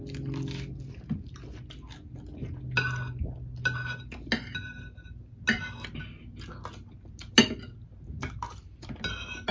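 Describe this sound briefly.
Metal forks and spoons clicking and scraping on ceramic plates, with chewing between the clicks, over a faint steady low hum.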